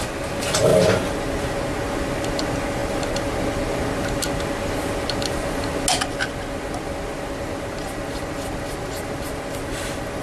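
Small metallic clicks and taps of a router bit and collet being handled and fitted into a CNC router spindle by hand: a short knock about half a second in, a few light ticks, then one sharp click about five and a half seconds in. A faint steady hum runs underneath.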